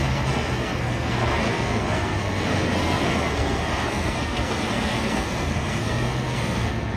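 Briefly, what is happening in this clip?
Steady roar of fire apparatus diesel engines running at the scene, their pumps supplying hose lines.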